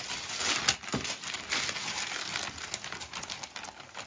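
Christmas wrapping paper being torn and crumpled off a gift box: a steady run of rips and crinkles, with one sharp rip about a second in.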